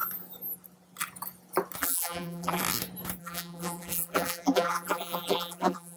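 Zip ties being fastened around a motorcycle wiring harness: irregular plastic clicks and rustling of wires, over a faint steady hum.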